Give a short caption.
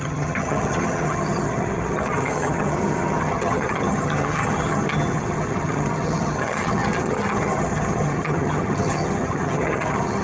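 Tata Hitachi hydraulic crawler excavator's diesel engine running steadily under working load.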